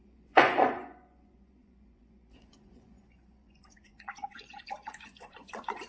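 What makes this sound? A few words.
pouring liquid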